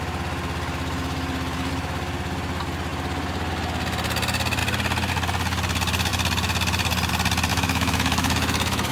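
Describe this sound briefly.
Tata Hitachi Zaxis mini excavator's diesel engine running steadily as the machine digs soil.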